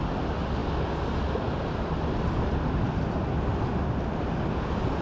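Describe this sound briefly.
Small waves washing in on a sandy beach, with wind rumbling on the microphone.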